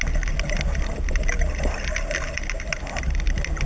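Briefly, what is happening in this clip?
Water sloshing and splashing as a mulloway is held in the shallows and worked back and forth before release.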